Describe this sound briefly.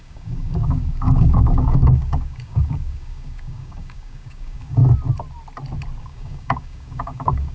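Water lapping and sloshing against a plastic kayak hull, with wind rumbling over the camera's microphone and scattered small knocks and clicks from the boat.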